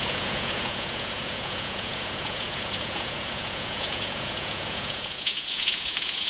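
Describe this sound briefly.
Steady rain falling and dripping onto surfaces.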